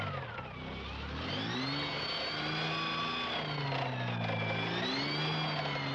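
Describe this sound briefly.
A CVR(T) Scimitar light tank driven hard over rough ground, its engine note rising and falling again and again as it revs and eases off.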